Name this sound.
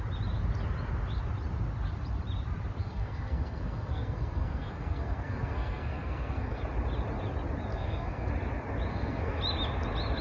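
bird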